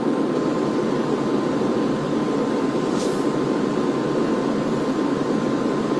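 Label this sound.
room noise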